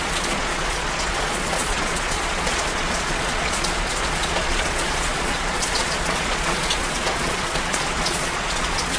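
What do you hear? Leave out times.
Steady rain, with many single drops ticking close by.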